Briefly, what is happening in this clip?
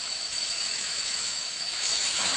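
Chains of dominoes toppling on a hardwood floor: a continuous rapid clatter of small clicks.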